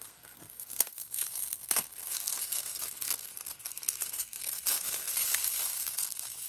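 Clear plastic shrink-wrap crinkling and tearing as it is peeled off a DVD case by hand, with a few sharper crackles along the way.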